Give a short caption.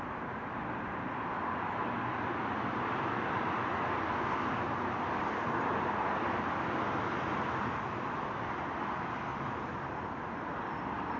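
Jet engines of a Sky Express Airbus A320 at takeoff power: a steady roar as the airliner rolls down the runway, lifts off and climbs out.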